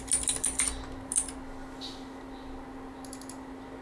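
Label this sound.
keyboard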